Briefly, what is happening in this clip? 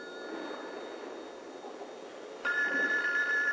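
Bedside telephone ringing.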